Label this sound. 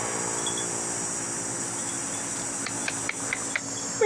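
water buffalo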